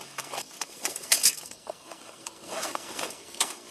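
Rustling and crinkling of a Captain Stag fabric gear bag as hands open and rummage in it, in several separate bursts, the loudest about one and a half seconds in.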